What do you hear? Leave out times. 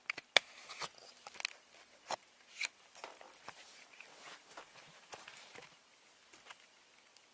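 Handling noise of a camera being taken off its tripod and carried: scattered clicks, knocks and rubbing.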